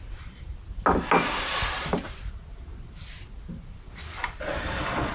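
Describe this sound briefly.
A hand rubbing and scraping through flour in an enamel basin.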